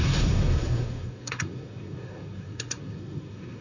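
Two quick double clicks at a computer, about a second and a third apart, with near silence between them.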